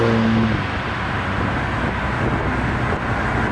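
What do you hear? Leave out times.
Car engines and tyre noise as a convoy of cars drives along a highway.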